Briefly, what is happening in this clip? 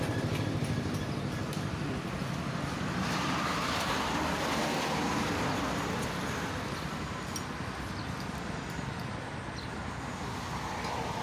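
Road traffic passing.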